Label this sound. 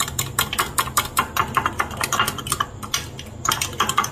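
spoon and bowl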